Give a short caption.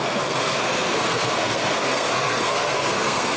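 Water of a small rocky stream rushing and splashing down over stones in little cascades, a steady, even rush.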